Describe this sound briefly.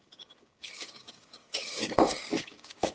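Small metal parts being handled and worked by hand: scattered clicks, taps and scraping.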